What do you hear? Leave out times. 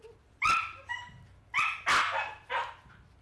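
Maltese puppy barking: a string of about a dozen short, high-pitched yaps, coming in quick clusters of two or three, at a hand held in front of it.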